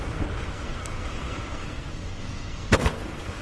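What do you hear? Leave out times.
Hand-held Lesli Roman candle firing its shots one at a time.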